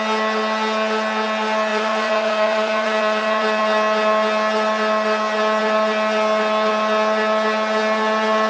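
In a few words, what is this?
orbital sander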